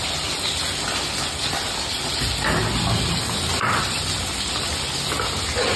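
Peeled garlic cloves and a piece of ginger dropped onto wet leaves in a steel pot: a few soft knocks and one sharp click about four seconds in.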